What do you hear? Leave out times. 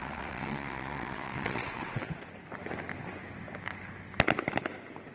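Fireworks going off: scattered bangs and pops, at times several in quick succession, over steady background noise.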